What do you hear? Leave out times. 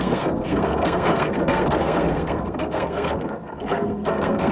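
Electro Tumbleweed, an invented instrument of carbon fiber rods on a 3D-printed PLA core, played by rubbing and scraping it against rock.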